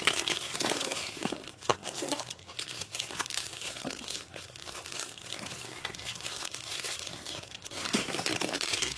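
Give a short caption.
Plastic Oreo biscuit wrappers crinkling as packets are handled and emptied onto a pile of biscuits, with scattered sharp clicks of biscuits dropping onto the heap.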